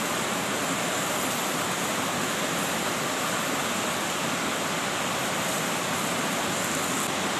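Portable butane cartridge stove burner running under a pan, giving a steady hiss.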